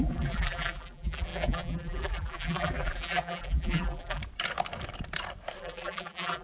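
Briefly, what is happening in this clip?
A spoon stirring a pot of tomato-based chilli mussel sauce: quick, irregular clicks and scrapes of the spoon against the pot and its contents.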